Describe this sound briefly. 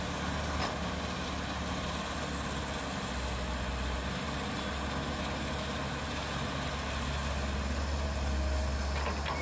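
Diesel engine of a tracked excavator running steadily with a low rumble while it loads a dump truck with soil. Its loudness swells and eases a little over the dig-and-dump cycle.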